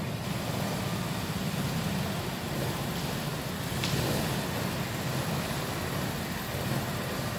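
Several go-kart engines idling together in the pit lane of an indoor track, a steady low rumble, with one short click about four seconds in.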